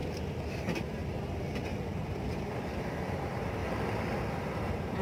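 Steady road and engine rumble of a moving vehicle heard from inside its cabin, mostly low in pitch and unbroken.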